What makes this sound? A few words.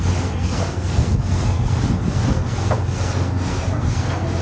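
brush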